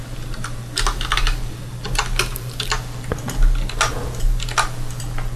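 Computer keyboard typing: quick, irregular runs of keystrokes, faint, over a steady low hum.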